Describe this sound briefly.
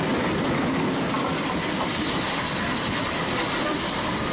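Steam locomotive 35017 Clan Line, a rebuilt Bulleid Merchant Navy class Pacific, and its coaches running past with a steady rumble and clatter of wheels on rail.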